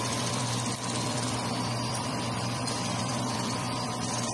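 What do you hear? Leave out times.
Automatic parts washer running, its pump motor humming steadily while water sprays from the spray bar onto the parts basket with a steady hiss.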